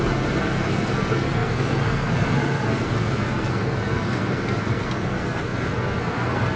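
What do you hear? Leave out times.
Engine of a six-wheel propane bobtail tanker truck running steadily at low speed, heard inside the cab.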